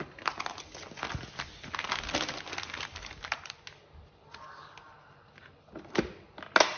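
Plastic vacuum-seal bag crinkling as it is handled and laid over the sealing strip of a countertop vacuum sealer, with a few sharp clicks near the end as the sealer's lid is brought down.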